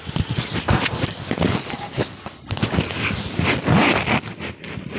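Rustling and handling noise with many irregular sharp clicks and knocks from a person moving about close to the microphone, and a longer rustle about four seconds in.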